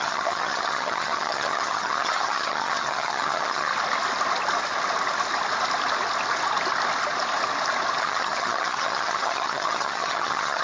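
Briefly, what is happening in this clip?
Small creek water spilling through a gap between rocks and dropping into a shallow pool, a steady flow of splashing and babbling.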